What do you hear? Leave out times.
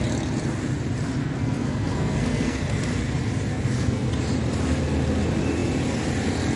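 Steady low rumble of motor traffic from the street, with a few faint scrapes and clicks as a metal scraper stirs corn cobs through hot sand in an iron roasting pan.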